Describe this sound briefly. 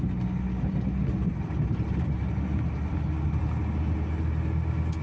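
Truck engine running steadily as the truck climbs a muddy dirt hill, heard from inside the cab.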